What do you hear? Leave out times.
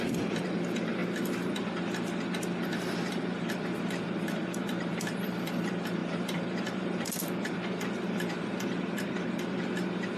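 Mechanical clock ticking steadily and evenly, over a low steady hum.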